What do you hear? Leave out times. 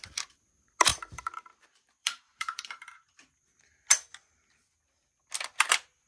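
Sharp metallic clicks and clacks from the action of a Tokarev TBP-12 12-gauge bullpup shotgun being worked by hand, about a dozen separate strokes, as a shell that hung up on feeding is cleared.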